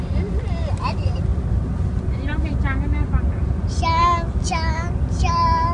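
A young child singing a few high, wavering notes without clear words over the steady low rumble of a moving car's cabin.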